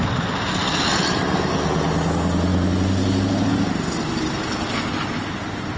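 Heavy diesel truck driving past, engine running under steady road and tyre noise. The engine tone is clearest in the middle and fades away toward the end.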